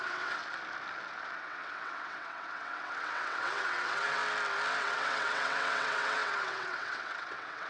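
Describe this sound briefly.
360 sprint car's V8 engine heard from inside the open cockpit while lapping a dirt oval.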